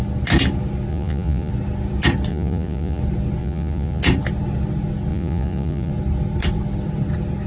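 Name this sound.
cable jacket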